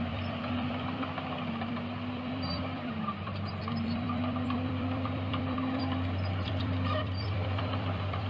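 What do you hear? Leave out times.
Heavy diesel earthmoving machinery running steadily, with the engine pitch wavering as the load changes.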